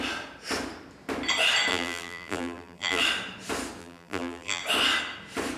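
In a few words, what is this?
clanking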